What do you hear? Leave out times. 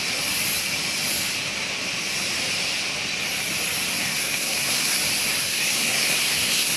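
Steady hum and hiss of factory machinery running, with a low steady drone underneath and short high hisses now and then.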